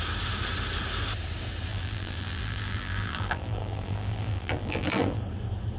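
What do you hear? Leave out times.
Bialetti Moka Express stovetop coffee maker brewing with a steady hiss as coffee rises out of the centre column into the upper chamber. Small metal clicks follow as the hinged lid is handled.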